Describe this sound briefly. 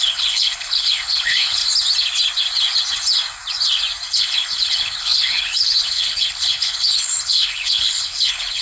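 Birds chirping and twittering continuously, a dense, high chatter with an occasional short rising note.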